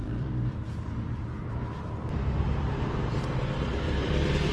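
Off-road vehicle engine running, getting louder from about two seconds in.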